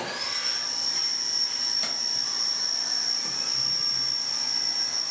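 Haas VF-3 vertical machining center milling a metal plate: the spindle's high whine rises briefly about half a second in, then holds at one steady pitch over a loud steady noise of cutting and flying chips.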